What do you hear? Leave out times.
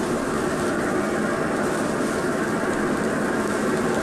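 Tomahawk steaks sizzling on the grate of a Recteq RT-B380 Bullseye pellet grill over a flaring grease fire: a steady, dense sizzle and crackle of burning fat.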